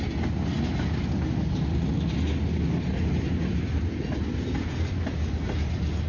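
Freight train's tank cars rolling past: a loud, heavy rumble of steel wheels on the rails, with scattered clicks and clacks, easing off just before the end.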